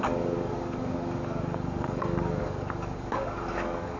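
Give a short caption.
Tennis rally: sharp pops of the ball off racket strings and bouncing on the hard court, irregularly spaced.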